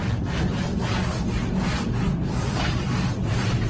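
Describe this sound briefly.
Cloth duster wiping chalk off a blackboard in repeated rubbing strokes.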